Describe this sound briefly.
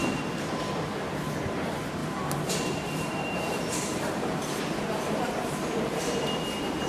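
New York City subway station ambience: a steady rumble of trains echoing through tiled passageways. A thin high whine comes and goes over it, and sharp clicks are scattered through it.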